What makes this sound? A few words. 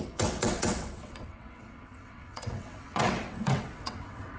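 metal tools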